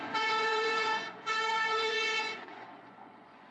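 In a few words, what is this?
horn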